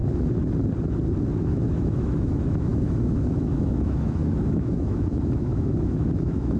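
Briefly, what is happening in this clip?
Wind buffeting the microphone of a camera on a motorcycle riding at steady road speed: a loud, unbroken low rumble mixed with the motorcycle's engine and tyre noise.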